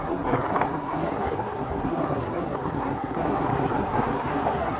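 Gusty wind buffeting the microphone, over the wash of sea surf.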